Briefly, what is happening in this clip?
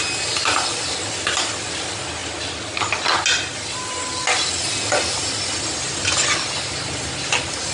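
Metal spoon stirring vegetables in a metal cooking pot, giving irregular clinks and taps against the pot over a low steady hum.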